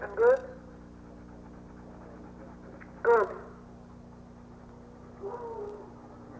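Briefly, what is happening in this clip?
Rottweiler barking in short bursts.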